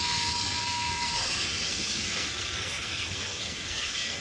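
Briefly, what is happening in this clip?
Steam hissing from a standing steam locomotive, a steady high hiss over a low rumble that slowly fades away.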